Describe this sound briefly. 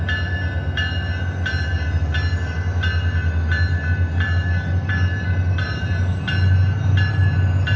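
SunRail commuter train arriving.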